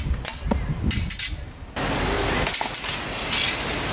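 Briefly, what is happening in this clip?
Steel practice swords and bucklers clinking and knocking together during sword-and-buckler drills: a run of short, sharp metallic clicks at irregular intervals, with rustling between them.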